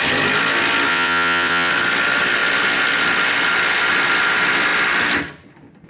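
Metabo HPT cordless impact driver running in reverse, hammering steadily to back a socket-driven fastener out of wood. It starts suddenly and runs loud for about five seconds, then stops.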